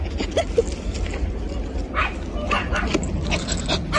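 Small dogs yipping and barking in short bursts, several in the second half, over a low steady rumble.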